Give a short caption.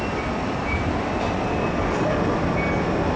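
Running sound heard inside a JR 209 series 3100 electric train with a GTO-VVVF inverter and MT68 traction motors: a steady rumble of wheels on rail under thin whining tones. The tones slowly fall in pitch as the train slows.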